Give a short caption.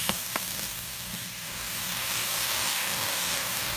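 Prawns, bok choy and onions sizzling in a hot wok as they are stir-fried, with scattered clicks and scrapes of a spatula against the pan.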